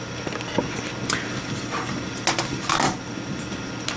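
Light handling noise of objects being moved on a desk: a few faint clicks, then two sharper knocks about two and a half and three seconds in.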